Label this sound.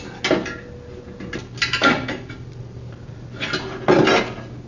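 plastic cover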